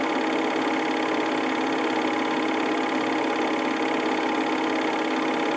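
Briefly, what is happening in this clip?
Film projector running steadily: the even whir and clatter of its motor and film mechanism, with a constant hum.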